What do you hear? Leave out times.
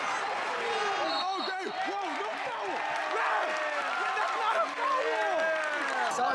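Crowd of spectators at a basketball game shouting and cheering, many voices overlapping without a break.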